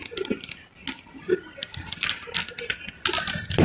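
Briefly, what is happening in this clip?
Plastic packaging crinkling and a charging cable and phone being handled on a table: scattered short rustles and clicks.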